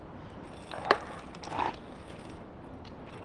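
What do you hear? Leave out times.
Metal dog chain and collar hardware clinking faintly as the husky moves.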